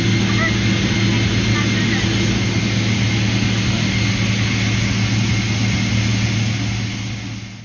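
Steady low hum inside the cabin of a Boeing 777-300ER taxiing on its engines at idle, with a thin steady high whine above it. The sound fades out near the end.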